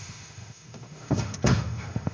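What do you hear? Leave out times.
Knocks and bangs of metal inside a Valmet Jehu forestry tractor's cab, with rattling between them.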